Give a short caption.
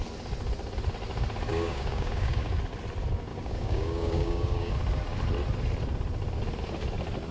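Moped's two-stroke engine running hard on a rough dirt trail, under heavy low rumble and wind on the on-board camera.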